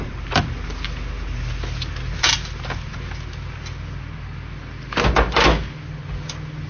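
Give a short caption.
Pickup truck cab doors being opened.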